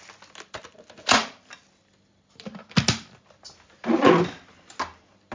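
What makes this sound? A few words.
vacuum cleaner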